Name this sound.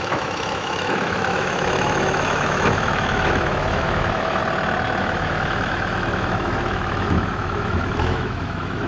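tractor engine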